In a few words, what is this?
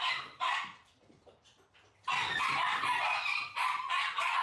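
dog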